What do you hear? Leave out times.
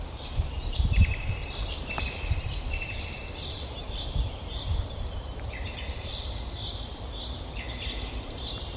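Several birds calling over one another, with rapid trills and short chirps coming and going, over a steady low rumble with a few low thumps.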